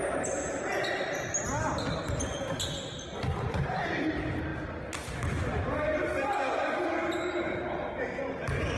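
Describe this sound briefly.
Basketball game on a hardwood gym floor: the ball bouncing, sneakers squeaking and players shouting to one another, all echoing in a large hall.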